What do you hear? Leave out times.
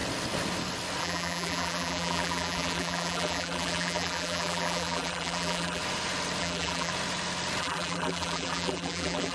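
Diesel engine of a sugar cane elevator-loader running steadily at low speed.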